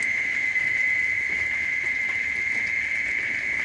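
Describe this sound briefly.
A steady high-pitched buzz that holds one pitch throughout.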